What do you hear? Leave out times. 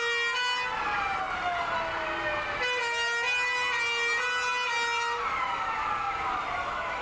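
Several fire engine sirens wailing at once, their rising and falling pitches overlapping out of step.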